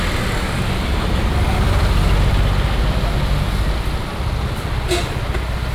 Traditional market entrance, Hot weather, traffic sound, Beside the store where lunch is sold
Binaural recordings, Sony PCM D100+ Soundman OKM II